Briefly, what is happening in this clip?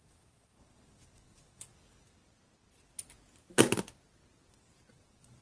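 Red Line double-sided adhesive tape being pulled from its roll and handled.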